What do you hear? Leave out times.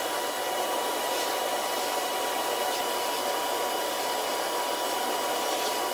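Abrasive blasting in a blast cabinet: a steady, loud hiss of compressed air and grit from the nozzle striking sheet-metal parts as old paint and rust are stripped to bare metal. Its tone shifts abruptly a few times.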